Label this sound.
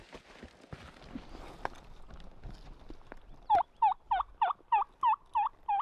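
turkey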